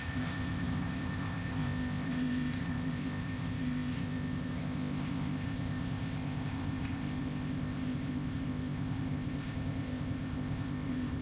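A steady low hum with a faint high-pitched whine above it, unchanging throughout.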